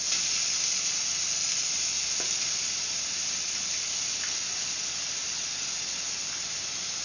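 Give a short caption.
Finely chopped onions dropped into hot oil in a pot, sizzling steadily as they fry.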